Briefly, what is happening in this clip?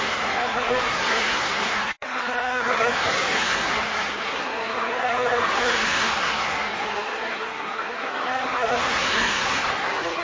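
Ferrari 458 and 488 Challenge race cars passing one after another at speed, their V8 engines at high revs. Each pass swells and fades while the engine note rises and falls in pitch. The sound drops out briefly several times between passes.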